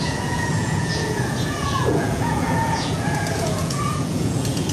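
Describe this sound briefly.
Roosters crowing several times.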